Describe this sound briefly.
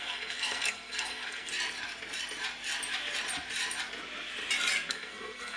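A metal utensil stirring and scraping round the inside of a metal kadhai, mixing milk into a flour-and-ghee roux for white sauce: a continuous run of scrapes and light clinks.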